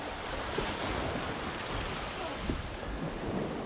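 Sea surf washing over shore rocks, swelling about half a second in, with wind buffeting the microphone.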